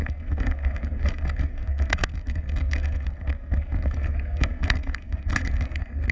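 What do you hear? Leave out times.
Riding noise from a camera mounted on a bicycle on a rough dirt track: a steady low rumble of wind and road vibration, with frequent clicks and rattles as the bike jolts over the bumpy ground.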